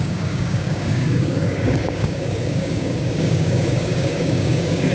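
Kitchen chimney exhaust fan running with a steady whir, over the sizzle of an onion, tomato and spice masala frying in a kadai as it is stirred. Two light spatula clicks come about two seconds in.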